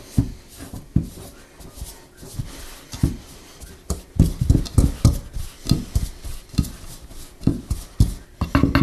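A metal utensil knocking and scraping against a large mixing bowl as a flour dough is worked by hand. The strokes come as irregular dull knocks, then quicken into a fast run of strokes near the end.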